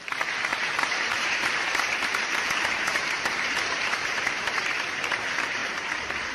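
Applause from a crowd: dense, irregular clapping that starts suddenly and tails off near the end.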